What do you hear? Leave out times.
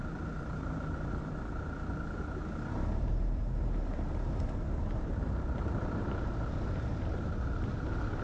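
A car driving along a road: steady engine and tyre rumble with a constant higher hum.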